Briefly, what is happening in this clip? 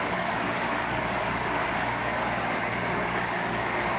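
Corn flakes production line machinery running: a loud, steady mechanical din of motors and conveyors with an even low hum.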